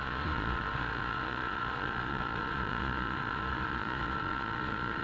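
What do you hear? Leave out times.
Oliver farm tractor's diesel engine running steadily under power as the tractor drives through snow, with a steady whine over the engine note.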